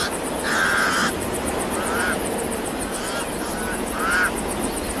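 Pied crows calling: a series of harsh, croaking caws, two longer ones at first and then shorter ones about a second apart, over a soft hiss of wind.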